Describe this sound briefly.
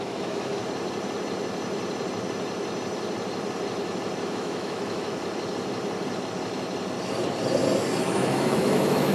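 Caterpillar C-13 diesel engine of a NABI 416.15 transit bus running under way.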